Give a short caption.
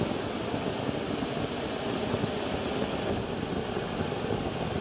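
Giant firework fountain (anar) spraying a tall column of sparks, with a steady rushing hiss that swells a little as it burns.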